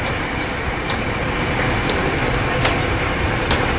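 Stainless-steel Southern Aurora passenger train moving away: a steady low rumble with a few faint, sparse clicks.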